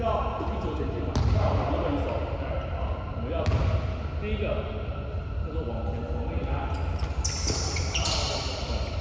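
A basketball bouncing on a hardwood gym floor, with two loud bounces about 1.5 and 3.5 seconds in and a few softer ones later, over players talking.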